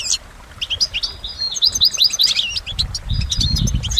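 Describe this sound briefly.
European goldfinch singing: long runs of rapid, twittering trills and chirps, broken by short pauses several times.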